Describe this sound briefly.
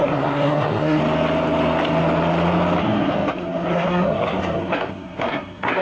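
Tank engine running loud and steady, its pitch rising slowly.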